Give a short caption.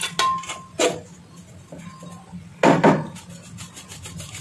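A metal sieve shaken over a glass bowl to sift flour, giving a fast run of light, even ticks with rubbing.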